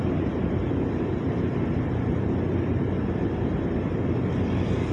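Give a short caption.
Ship's engines and machinery running with a steady low drone.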